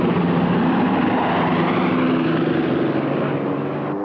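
Radial-engine propeller biplane running at full power as it takes off from a carrier deck and climbs away, its engine note easing slightly lower as it goes. Just before the end the engine sound cuts off and a low, steady horn-like tone begins.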